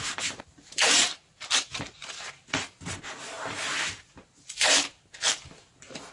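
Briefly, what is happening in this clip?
Paper masking tape pulled off the roll in short strips, torn and rubbed flat onto a foam seat cushion.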